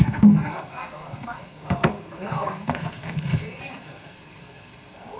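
Indistinct low muttering from a man's voice through a handheld microphone, broken by two sharp knocks about half a second and one and a half seconds in, with a short gliding vocal sound near the end.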